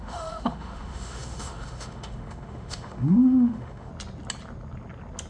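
A man eating hot sujebi with metal chopsticks: chopsticks clicking against the bowl and his mouth, blowing on and chewing the steaming dough, with one short rising hum of relish a little over three seconds in.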